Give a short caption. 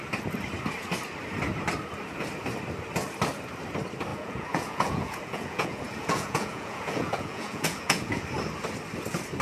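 Railroad car wheels rolling along the track: a steady rumble with frequent, irregular clicks and clacks over the rail joints, heard from aboard an open gondola car.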